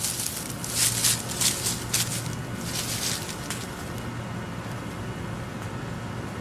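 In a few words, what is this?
footsteps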